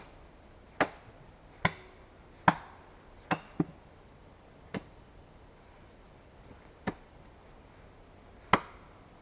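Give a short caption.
Axe chopping into a log, hewing it into a beam.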